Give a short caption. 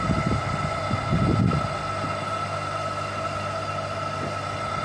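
Aquarium diaphragm air pump running with a steady hum while it inflates a vinyl paddling pool.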